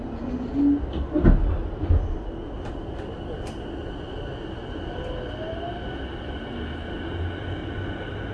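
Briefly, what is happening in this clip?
Cabin of a JR East E233-1000 series electric train: a steady hum while the train stands.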